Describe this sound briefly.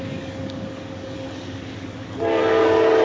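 Norfolk Southern GE Dash 9-40CW diesel locomotive's air horn sounding a loud multi-note chord in the grade-crossing pattern: two long blasts, a short one and a long one, as the train approaches.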